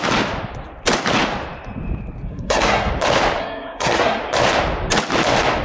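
AR-15-style rifle with a Kahntrol muzzle brake firing about nine shots, each a sharp crack trailed by a dying echo. The first shots come about a second apart, then the pace quickens to about two a second.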